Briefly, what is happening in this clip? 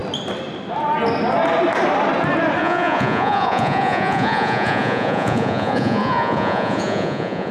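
Basketball dribbled on a hardwood gym floor amid crowd voices echoing in the hall.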